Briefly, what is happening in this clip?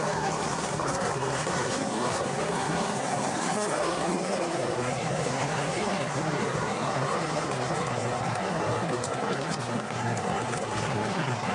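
A pack of NASCAR race trucks' V8 engines running loud and steady as the field goes by, the pitch shifting as the trucks pass.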